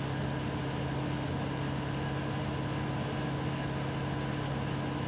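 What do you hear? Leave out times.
Kubota LX4020 compact tractor's diesel engine running steadily at working speed, driving a leaf-blower attachment, with a steady low hum and a thin constant whine over the engine noise.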